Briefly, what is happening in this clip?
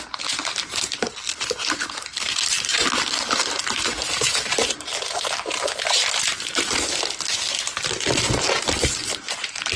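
Packaging crinkling and rustling as it is handled and pulled off, a dense, irregular run of crackles.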